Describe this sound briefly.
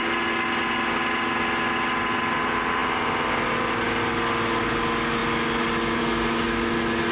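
Automatic wood lathe turning a wooden chair leg, its electric motors and drive running with a loud, steady hum of several tones over a rushing noise.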